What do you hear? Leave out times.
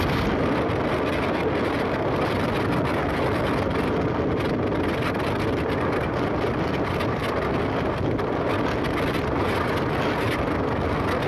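Steady road and wind noise from a car travelling at speed on a highway, with wind rushing against the microphone.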